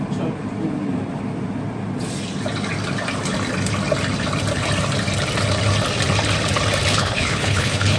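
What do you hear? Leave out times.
Cooking in an enamel pot: a wooden spoon stirring thick stew.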